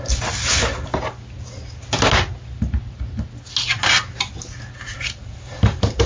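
A pointed marking tool scratching along a steel rule across thin aluminium litho plate, scoring out rivet lines, with one sharp knock a little under two and a half seconds in and a few lighter taps near the end.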